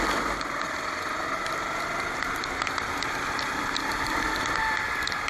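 Racing kart engine running at speed on a wet track, its pitch slowly falling and shifting as the revs change, with scattered sharp ticks of water drops and spray. A short low rumble sounds right at the start.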